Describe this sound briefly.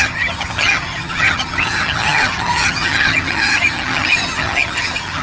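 A large flock of red knots calling at once, a continuous chatter of many short overlapping calls, with a steady low hum underneath.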